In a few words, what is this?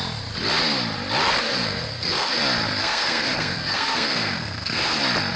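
motorcycle engine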